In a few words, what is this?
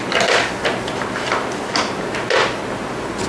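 crayons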